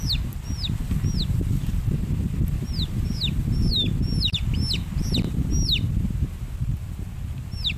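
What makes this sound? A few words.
chick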